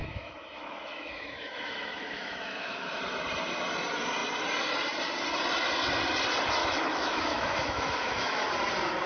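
Radio-controlled BD-5 model aircraft flying past, its motor note climbing in pitch and loudness to a peak about five and a half to six and a half seconds in, then dropping in pitch as it moves away.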